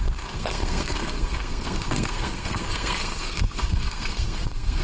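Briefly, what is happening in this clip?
A mountain bike ridden over a rough dirt trail: a steady rumble of tyres and air on the microphone, with irregular knocks and rattles from bumps.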